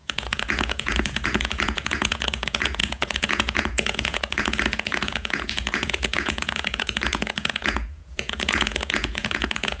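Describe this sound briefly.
Fast typing on a KBDFans Tofu65 aluminium-case mechanical keyboard with lubed and filmed Gateron Milky Yellow linear switches, O-ring mounted with foam in the case and clone GMK Olivia keycaps.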